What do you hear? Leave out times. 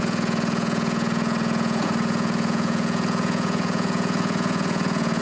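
Bolens 650 garden tractor's engine running steadily, with the drive shaft and brake hub spinning during a test of a newly fitted brake shoe. The brake isn't grabbing: there is not much friction on the dirty hub surface.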